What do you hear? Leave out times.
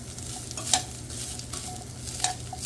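Diced ham sizzling as it fries in a tablespoon of bacon grease in a skillet.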